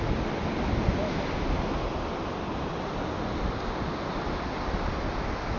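Ocean surf washing onto a beach, a steady rushing noise, with wind gusting on the microphone.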